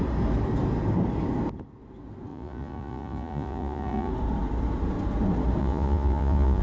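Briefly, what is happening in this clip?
Running noise inside an ICF-built Indian Railways AC coach on the move: a steady low rumble.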